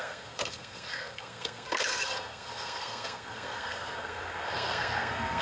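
Light handling sounds at a riding mower's engine as the yellow plastic oil-fill cap and dipstick are worked for an oil check: a small click, then a sharper click about one and a half seconds in, followed by a soft rustle that slowly grows.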